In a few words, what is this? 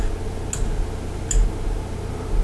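computer mouse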